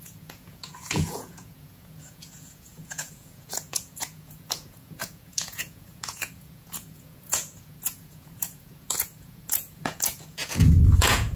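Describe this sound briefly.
Fingers handling glossy slime in a plastic heart-shaped mould tray: scattered sharp clicks and sticky crackles.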